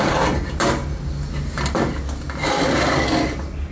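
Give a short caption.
Handling noise from a brass kerosene pressure stove being moved by hand: two short scraping rustles with a sharp click and a couple of lighter clicks between them, over a low steady hum.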